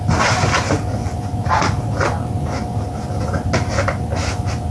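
Craft materials being handled: scattered light clicks, taps and rustles, over a faint steady hum.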